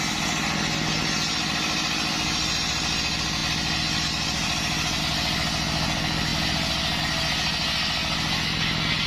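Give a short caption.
Large belt-driven circular saw blade, run by a single-cylinder diesel engine, cutting waru (sea hibiscus) logs into planks: a steady engine drone under the loud hiss of the blade in the wood.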